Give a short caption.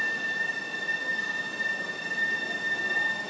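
Nankai 1000 series electric commuter train slowing to a stop at a station platform. It gives a steady high-pitched squeal.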